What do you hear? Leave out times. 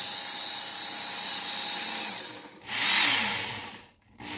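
Work Sharp Ken Onion Edition sharpener's electric motor running a coarse abrasive belt that grinds a new edge onto a dull steel knife blade drawn through its guide: a steady motor hum with a grinding hiss. It cuts out several times and ends in a few short bursts.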